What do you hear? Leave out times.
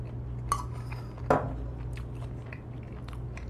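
Metal spoon clinking now and then against ceramic bowls and plates, about half a dozen separate sharp clicks, over a steady low hum.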